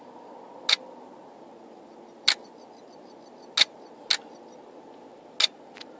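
Camera clicking as a lightning trigger fires it at the lightning flashes: about six sharp single clicks at uneven intervals, over a low steady hum.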